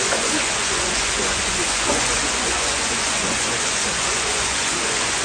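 A steady, even hiss like falling rain, with a faint knock about one and a half seconds in.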